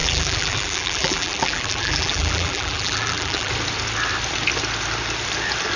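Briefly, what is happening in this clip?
Flour-coated chicken drumsticks deep-frying in hot oil in an iron kadai: a steady sizzling hiss with scattered crackles.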